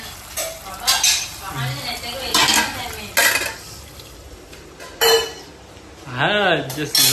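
Aluminium cooking pot and utensils clattering, several sharp metal clinks as the curry is stirred and a lid is put on the pot. Near the end comes a short wordless voice.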